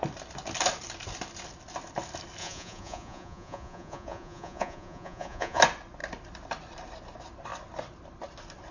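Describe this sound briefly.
Stacks of cards being handled, shuffled and set down on a tabletop: scattered sharp taps and clicks.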